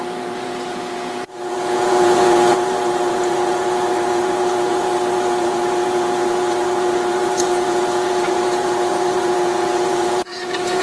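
Battered mini corn dogs deep-frying in a saucepan of hot peanut oil: a steady sizzle that swells briefly about one and a half seconds in. Under it runs a steady hum from the induction cooktop.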